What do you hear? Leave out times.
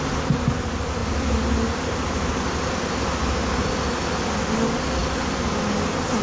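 A colony of honeybees buzzing over the open frames of a hive box: a steady, dense hum of many bees, with a few brief taps.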